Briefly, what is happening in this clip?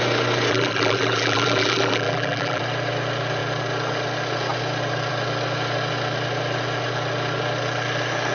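Drill press motor running steadily.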